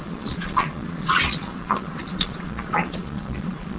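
Water sloshing and splashing in short, irregular splashes, one or two a second, over a low steady background.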